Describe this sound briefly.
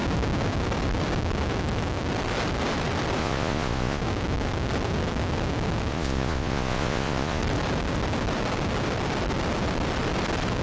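Steady wind noise on the microphone, a constant low rumble and hiss with no break.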